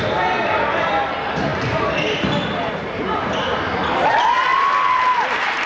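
Gym noise at a basketball game: a basketball bouncing on the hardwood floor amid spectators' overlapping voices, with one long held call from the crowd about four seconds in.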